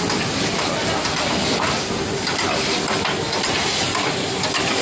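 Steam hissing from a standing class 86 steam tank locomotive, with a jet of steam and water spraying from a pipe beside its driving wheels, and scattered sharp clicks and knocks.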